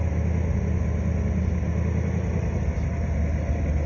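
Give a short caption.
1955 Ford Thunderbird's 292 cubic-inch Y-block V8 idling steadily.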